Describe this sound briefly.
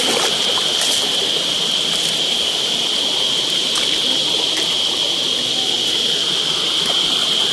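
Shallow stream running and trickling over rocks and boulders, with a steady high-pitched buzz over it.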